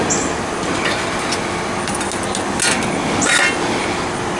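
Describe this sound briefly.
Metal fork tapping and scraping on an enamel plate as it cuts through a chicken-fried pork steak: a few faint, scattered clicks.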